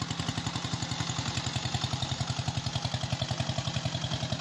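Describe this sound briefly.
Single-cylinder diesel engine of a two-wheel walking tractor running with a rapid, even chugging as the tractor labours and bogs down in paddy mud.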